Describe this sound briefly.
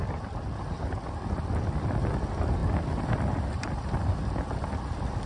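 Wind rushing over a moving microphone: a steady, low, buffeting rumble of air noise.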